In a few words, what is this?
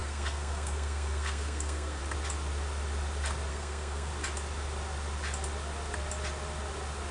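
computer mouse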